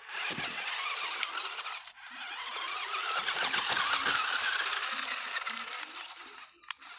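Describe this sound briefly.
Electric drivetrain of a radio-controlled 4x4 car, converted into a small tractor, whining as it drives over dirt. It runs in several spurts with short stops between them, and the pitch rises as it speeds up.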